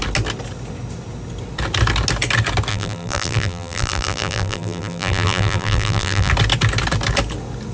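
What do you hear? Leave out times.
Typing on a computer keyboard: fast runs of key clicks broken by short pauses, over a low steady hum.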